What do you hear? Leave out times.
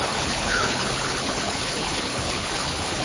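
Steady rush of water pouring underground, an even noise that does not change.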